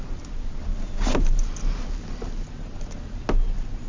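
Wind rumbling over the microphone, with two sharp knocks, one about a second in and one near the end, and a few fainter clicks between them, from the angler moving about in the kayak.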